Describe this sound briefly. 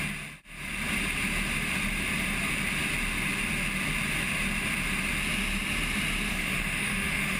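Steady loud rush of wind over a wing-strut-mounted camera on a single-engine Cessna in flight, mixed with the plane's engine drone.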